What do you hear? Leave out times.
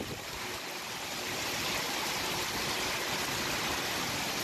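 Heavy rain pouring steadily.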